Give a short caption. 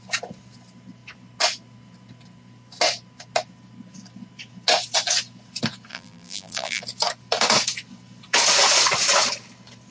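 Hands opening a trading-card box and handling hard plastic card holders: scattered clicks, taps and light knocks of plastic.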